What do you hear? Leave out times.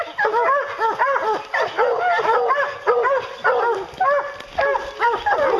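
A pack of hunting hounds barking without a break, many dogs' barks overlapping. This is the treeing bark of bear hounds that have a black bear treed above them.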